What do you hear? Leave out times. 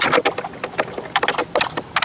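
Hard plastic toy-game parts being handled and fitted together: a string of sharp clicks, taps and small rattles.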